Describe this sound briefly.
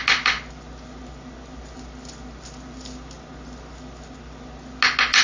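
A wooden spoon knocking and scraping against a cooking pot and dish as rice is dished up, in several short bursts of rapid taps.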